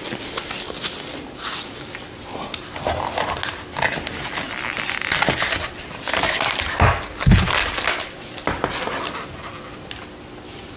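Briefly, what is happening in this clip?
Cardboard packaging of a Paqui One Chip Challenge box being opened and unfolded by gloved hands, with the chip packet pulled out.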